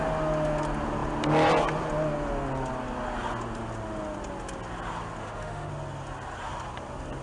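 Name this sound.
car engine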